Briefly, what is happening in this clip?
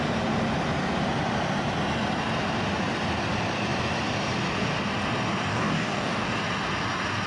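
A Boeing 737's twin CFM56 jet engines running at low taxi power: a steady rush with a faint whine.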